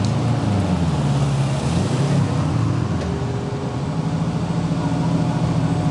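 A fire engine's diesel engine running. Its pitch dips and rises during the first few seconds, then holds steady.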